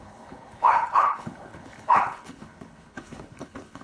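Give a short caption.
A dog barking.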